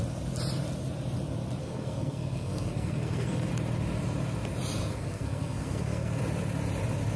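Toyota 4Runner SUV's engine running low and steady as the truck crawls slowly down a sandy off-road trail, with a few faint clicks.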